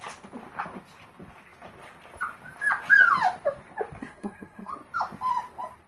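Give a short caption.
Labrador retriever puppies, about 25 days old, whimpering and squeaking as they jostle under their mother to nurse.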